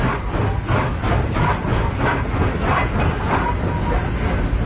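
Footsteps scuffing along a gritty concrete footpath at a brisk walk, about three steps a second, over a low hum of road traffic.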